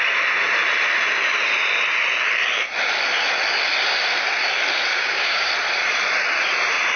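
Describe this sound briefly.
Hot oil sizzling steadily as breaded pieces of food deep-fry in a small camping pot.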